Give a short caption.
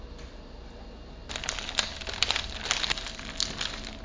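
Parchment paper crinkling and rustling as it is handled and pressed over a sesame-brittle mixture being flattened into a sheet. The rustling comes in two long stretches with a quieter lull between.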